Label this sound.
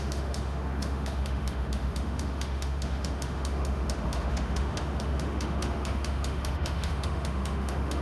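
cocktail strainer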